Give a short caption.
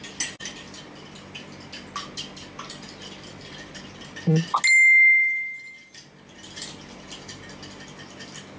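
Metal fork clicking and scraping against a glass bowl while beating egg and milk.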